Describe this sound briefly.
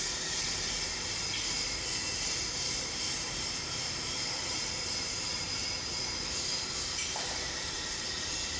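Steady factory machinery noise: an unbroken hiss with a low hum and a few faint steady tones underneath.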